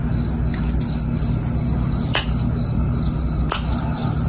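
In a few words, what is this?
pressure flaking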